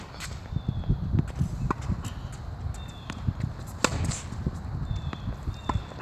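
Tennis racket hitting the ball on forehand groundstrokes: several sharp pops a second or two apart, the loudest near the start and about three and a half seconds in, with footsteps on the hard court between them.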